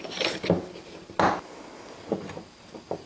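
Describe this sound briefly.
Metal compression fittings for air line being handled and fitted together with blue tubing on a wooden workbench.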